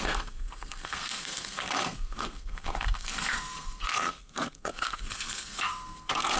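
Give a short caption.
Pickaxe striking stony ground again and again as a man digs, in an irregular rhythm of sharp blows.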